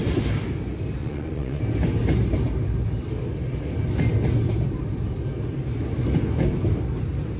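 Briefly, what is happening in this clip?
Double-stack container train's well cars rolling past close by: a steady heavy rumble of steel wheels on the rails, with clickety-clack as the wheels cross rail joints.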